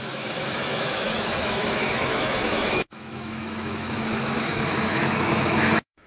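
Robot vacuum cleaner running on a hard floor: steady suction-fan noise over a low hum, growing louder, with a short break about halfway through before it carries on.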